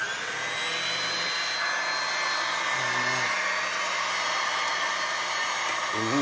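Electric hand mixer switched on, its motor spinning up quickly with a rising whine, then running steadily as the beaters churn cookie dough.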